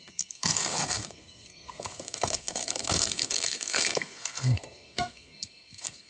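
Plant leaves and stems being pulled and torn by hand. A burst of rustling comes about half a second in, then a longer spell of tearing and crackling with sharp snaps, and a few lone cracks later on.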